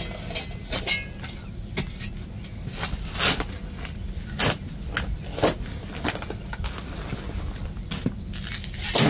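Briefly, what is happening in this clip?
Steel shovel digging into packed soil: scattered scrapes and crunches of the blade in the dirt, with two heavier thuds.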